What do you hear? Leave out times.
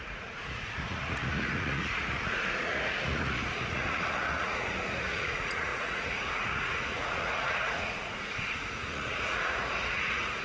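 Boeing 737-900ER's twin CFM56-7B turbofan engines at taxi power, a continuous jet whine and rushing hiss.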